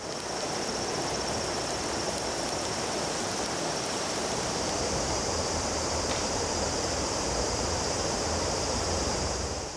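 A river flowing: a steady rush of water that fades in at the start and out at the end, with a steady high-pitched hiss above it.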